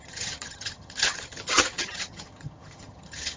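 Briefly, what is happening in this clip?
Plastic or foil packaging crinkling and tearing in repeated short, sharp bursts, the rustle of wrapped card packs or boxes being handled.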